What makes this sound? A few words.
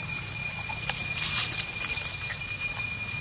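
leaf rustling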